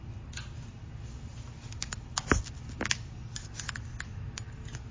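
Irregular clicks and knocks of a phone being handled, its microphone brushing against hoodie fabric, with the loudest knock about halfway through.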